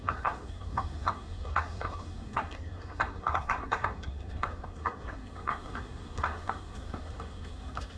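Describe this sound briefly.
Hand mixing marinated chicken pieces with beaten egg in a ceramic plate: irregular wet squelches and slaps, with sharp clicks against the plate, over a low steady hum.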